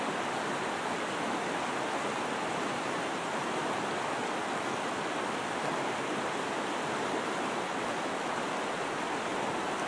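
Fast-moving creek rushing over and around large boulders: a steady, unbroken rush of water.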